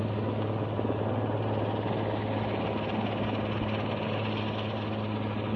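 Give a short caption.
Distant helicopter hovering, a steady low drone of rotor and engine that holds without a break.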